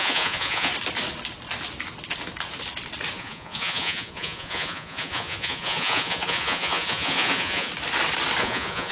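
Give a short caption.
White packing paper crinkling and rustling as it is handled and pulled off a wrapped vacuum wand.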